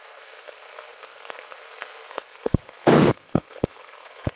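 Hiss of an old film soundtrack with scattered clicks and pops, and one louder crackling pop about three seconds in.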